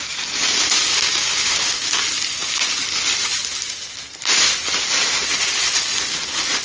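Plastic bubble wrap crinkling and crackling as it is unwrapped by hand, with scattered small clicks and one louder, sharp crackle about four seconds in.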